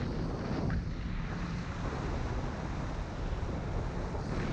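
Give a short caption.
Wind buffeting the microphone of a selfie-stick camera in tandem paragliding flight.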